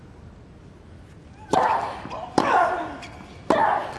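A tennis rally: three racket strikes on the ball about a second apart, each followed by a player's loud grunt.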